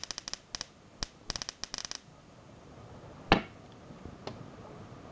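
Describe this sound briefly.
Electric sparks jumping from a banana plug to the output sockets of a homemade high-voltage cascade generator.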